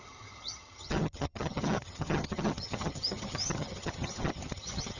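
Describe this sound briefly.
Stick (shielded metal arc) welding: a flux-coated electrode arcing on steel plate, with a dense, irregular crackle full of sharp pops.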